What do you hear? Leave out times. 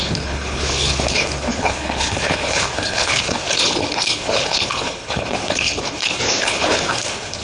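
Close-up eating sounds of fried fish and rice eaten by hand: chewing and crunching, with many irregular crisp clicks, and fingers working the food on the plate.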